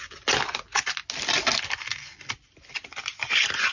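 Packaging crinkling and tearing as a gel nail polish bottle is unpacked by hand, in a few irregular rustling bursts.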